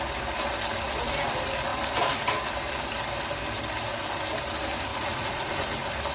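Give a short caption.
A spatula stirring and scraping onion-tomato masala paste in a nonstick kadai.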